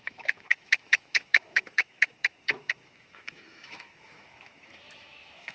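An animal calling in a rapid series: about a dozen short, sharp, high notes, roughly four or five a second, lasting nearly three seconds and then stopping.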